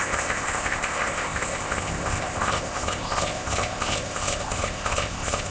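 Tractor's diesel engine running steadily close by, with a rapid, even low chugging.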